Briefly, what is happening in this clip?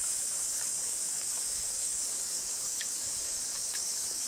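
Steady high-pitched insect chorus droning without a break, with scattered short sharp clicks over it.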